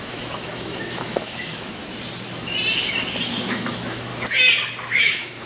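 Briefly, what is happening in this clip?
Harsh chattering animal calls from the roost trees.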